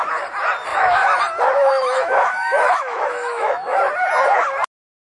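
A team of harnessed sled dogs barking and yelping, many voices overlapping in a continuous excited clamour. It cuts off abruptly about four and a half seconds in.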